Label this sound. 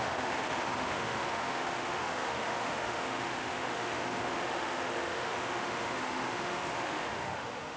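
rushing noise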